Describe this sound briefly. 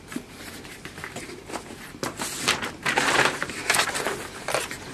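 Paper inserts, cardboard and plastic treat pouches rustling and crinkling in hands as a cardboard box is unpacked, in irregular bursts with sharp taps and clicks.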